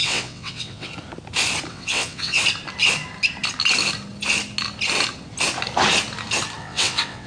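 Aerosol spray can of Rust-Oleum paint giving a rapid series of short hissing bursts as it is sprayed on and off.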